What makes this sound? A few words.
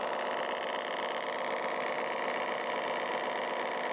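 engine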